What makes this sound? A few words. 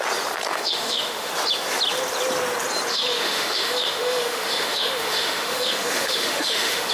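bird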